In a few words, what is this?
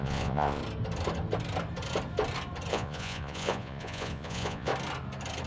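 ratchet wrench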